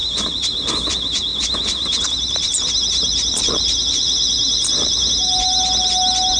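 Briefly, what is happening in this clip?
Two continuous high-pitched trills hold steady pitches throughout.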